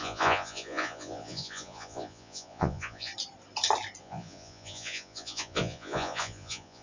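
Wooden spoon stirring a pot of simmering soup: faint sloshing and dripping liquid, with a few light knocks of the spoon against the pot.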